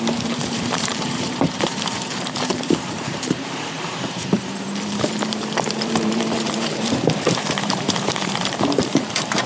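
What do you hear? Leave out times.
Scattered, irregular sharp clicks and knocks over faint outdoor background noise.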